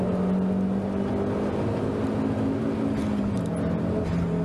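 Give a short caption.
Ford Focus ST225's turbocharged 2.5-litre five-cylinder engine heard from inside the cabin at track speed, with tyre and wind noise.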